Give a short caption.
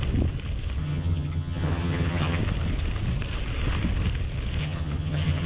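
Wind buffeting the microphone in a steady low rumble, over the fine crackle of mountain-bike tyres rolling along a rough dike track.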